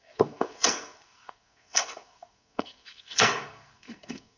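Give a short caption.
Wooden and plastic toy pieces of a BRIO Magnetic Dachshund clacking together as their magnets snap them into place, with lighter taps as the pieces are handled on the table.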